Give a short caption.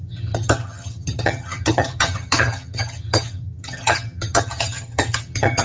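Steel mixer-grinder jar knocked and scraped against the rim of a steel mixing bowl while ground edible gum is tipped out of it.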